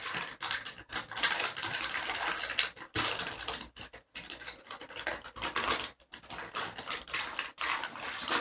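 Plastic packaging crinkling and rustling in the hands as a graphics card is unwrapped: a dense run of crackles that stops about eight seconds in, followed by a few faint clicks.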